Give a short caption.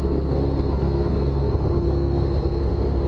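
Tecnam light aircraft's piston engine and propeller running steadily at cruise power, heard from inside the cockpit, with a thin steady high tone above it.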